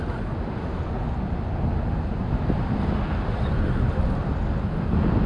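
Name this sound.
wind noise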